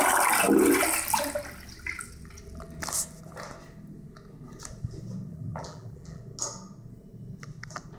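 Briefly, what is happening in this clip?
Universal Rundle Athens toilet flushed by a Sloan Royal flushometer valve.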